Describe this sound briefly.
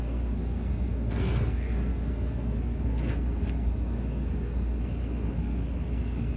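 Seibu 30000 series electric train running, heard from inside the driver's cab.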